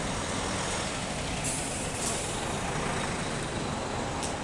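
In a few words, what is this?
bus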